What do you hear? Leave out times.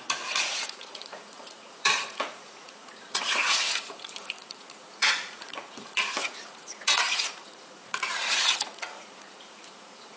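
A metal spoon stirring chicken in a thick yogurt marinade in a stainless steel pot.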